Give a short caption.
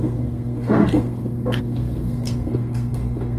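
Close-up eating sounds: chewing with scattered wet mouth clicks and smacks, and chopsticks clicking against the bowl.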